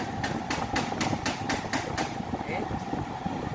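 Film trailer soundtrack played by the Android head unit through the car's speakers: a rhythmic ticking at about four beats a second that stops about one and a half seconds in, with the engine idling underneath.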